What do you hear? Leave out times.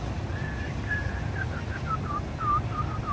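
Low steady rumble of a river cruise boat's engine.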